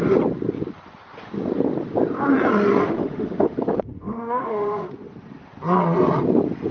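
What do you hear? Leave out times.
Male lion roaring.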